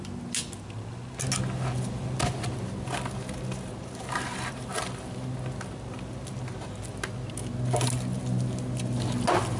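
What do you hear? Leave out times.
Hatchet chopping into a log: a run of about nine sharp wooden strikes.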